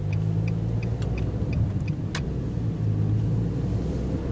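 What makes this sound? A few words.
car interior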